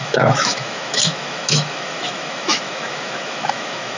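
A few faint computer keyboard keystrokes, single separate clicks about half a second apart, typing a short word.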